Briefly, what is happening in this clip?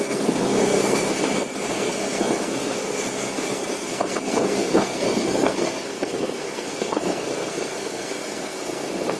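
Quad bike (ATV) engine running steadily at low city speed, with road and wind noise and a few brief knocks.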